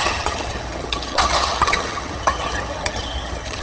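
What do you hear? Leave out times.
Indoor badminton arena ambience: a steady murmur of spectators, broken by about six sharp clicks at irregular intervals.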